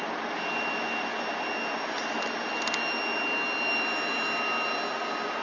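The 1911 SS Chief Wawatam's forward triple-expansion steam engine turning over: a steady mechanical rush with a faint thin high whine, and a few light clicks between one and a half and two and a half seconds in.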